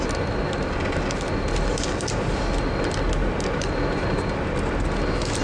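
Fingers handling and pressing small glued pieces of book-page paper: a few faint paper crinkles and ticks about one and a half seconds in and again near the end, over a steady low room hum.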